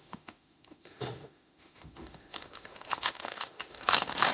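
Wrapper of a 2021 Absolute football trading-card pack crinkling and tearing as it is ripped open by hand, the crackling growing louder in the second half.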